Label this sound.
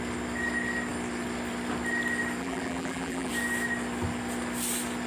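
beep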